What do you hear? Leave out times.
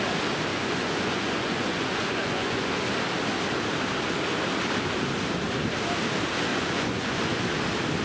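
Heavy white water of a large waterfall and its rapids, rushing steadily, with wind buffeting the microphone.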